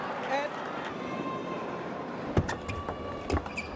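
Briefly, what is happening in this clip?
Table tennis rallies: a celluloid ball clicking sharply off the bats and the table in quick exchanges, over the constant noise of an arena crowd shouting and cheering.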